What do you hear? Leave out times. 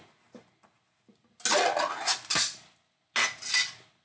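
Snack package being opened and handled: three bursts of crinkling and clattering.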